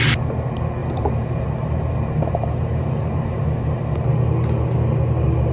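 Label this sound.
spray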